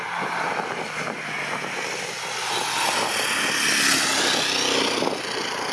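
Twin-turboprop airliner on its take-off run and lift-off: engine and propeller noise swells to its loudest a little past the middle, with a propeller whine that sweeps in pitch, then eases as the aircraft climbs away.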